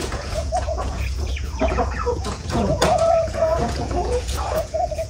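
Chickens clucking, a run of short calls with one longer drawn-out call in the middle, over a faint steady low hum.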